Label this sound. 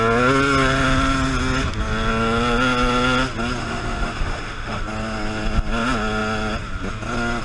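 motorcycle engine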